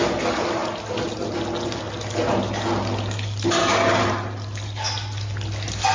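Water running from a tap and splashing into a plastic bowl as tomatoes are washed by hand, with a louder splash about three seconds in. A steady low hum sits underneath.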